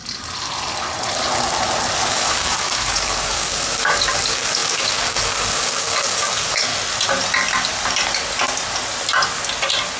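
A thin sheet of trid dough frying in hot oil in a pan. The sizzling starts about half a second in, builds quickly and then holds steady, with scattered crackles and pops.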